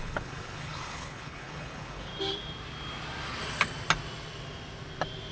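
Knife cutting through watermelon and knocking on a wooden cutting board: several sharp, short knocks, over a steady rumble of road traffic. A short beep sounds near the middle.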